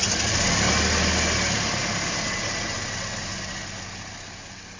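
Toyota Corolla four-cylinder engine idling in park with a steady, rhythmic pulse, fading away over the second half. The engine has low compression in all four cylinders, which the owner puts down to a failed head gasket.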